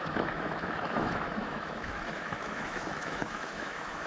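Steady noise of a mountain bike riding over a loose, rocky gravel track, with tyres crunching on stones, a few small knocks, and wind rushing on the handlebar-mounted microphone.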